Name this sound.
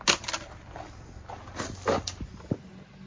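hand tools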